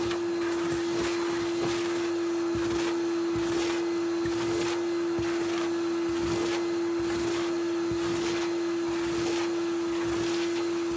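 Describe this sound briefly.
Numatic Henry cylinder vacuum cleaner running with a steady motor hum and rush of air, its wand nozzle worked over a carpet rug.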